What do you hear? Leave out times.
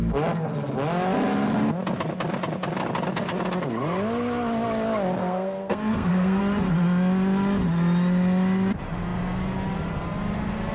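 Rally car engine revving hard and shifting as the car drifts, its pitch climbing and dropping again and again, with tyres skidding.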